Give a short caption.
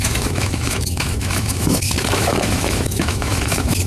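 Hands crushing and crumbling blocks of dyed chalk: an irregular, continuous run of crunches and crackles as the chalk breaks apart into powder.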